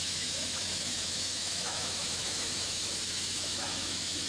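Steady high-pitched hiss of background noise with a low, even hum underneath.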